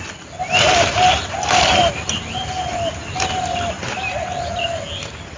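A bird calling in a steady series of short, low, level notes about once a second, with fainter high chirps from smaller birds. About a half and one and a half seconds in, two louder rustling snaps of spinach leaves being picked by hand.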